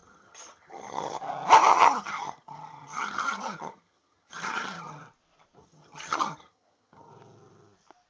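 Small chihuahua-type dog play-growling in a string of about five growls with short breaks between them, the loudest a little under two seconds in.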